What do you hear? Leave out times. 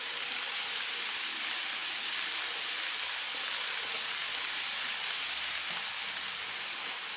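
KATO N-gauge model train running along the track: a steady, high-pitched whirring hiss of the wheels and motor.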